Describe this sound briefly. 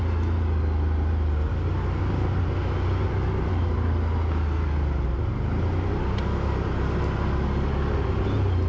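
Quad bike (ATV) engine running at varying revs as it drives along a trail.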